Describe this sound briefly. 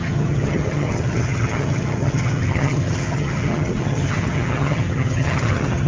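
Sailboat's inboard engine running under way with a steady low hum, its wet exhaust at the stern pumping out cooling water over the rush of the wake and wind on the microphone. The water flowing out of the exhaust shows the raw-water cooling through the repaired heat exchanger is working.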